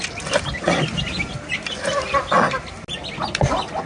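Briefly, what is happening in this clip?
Chickens clucking at intervals. Scattered clicks and a few sharp knocks.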